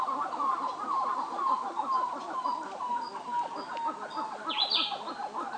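A chorus of birds calling, a dense run of quick repeated chirps, with two brief higher calls: one just after the start and one about four and a half seconds in.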